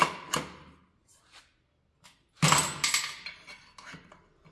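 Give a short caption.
Homemade wrench-levered round bar cutter shearing 6 mm mild steel round bar.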